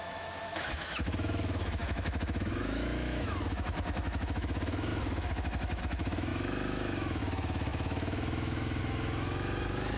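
Honda CRF250L's single-cylinder four-stroke engine pulling at low speed through deep water, getting louder about a second in as throttle is opened, then the revs rising and falling several times as the throttle is worked.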